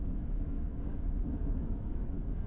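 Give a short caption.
A van driving along at a steady speed, heard from inside the cab: a continuous low rumble of engine and tyre noise.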